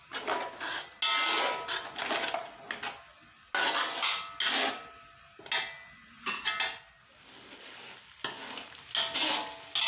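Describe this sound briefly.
A metal ladle scraping and clanking against an aluminium wok.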